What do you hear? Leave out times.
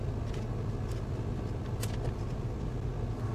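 Electrical cable being pulled by hand through a wiring harness, rubbing and scraping against it, over a steady mechanical hum.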